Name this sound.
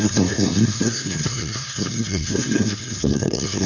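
fishing reel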